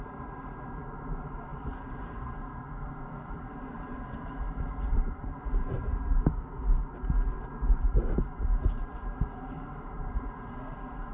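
A steady mechanical hum with a low rumble. Over it come a few light scuffs and taps from a sanding pad worked by hand over a resin-glassed surfboard, knocking off loose fibreglass strands.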